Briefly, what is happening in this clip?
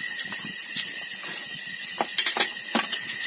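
Steady trilling chorus of night insects.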